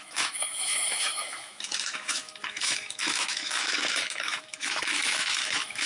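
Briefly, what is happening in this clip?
Newspaper wrapping rustling and crinkling as it is pulled off a cactus cutting by hand, in irregular spells of crackling with short pauses between.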